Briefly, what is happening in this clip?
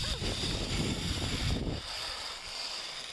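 Zip line trolley running along the steel cable.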